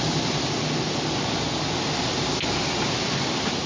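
Lorry engine running steadily with tyre and road noise on a wet lane, heard from inside the cab, and one short tick about two and a half seconds in.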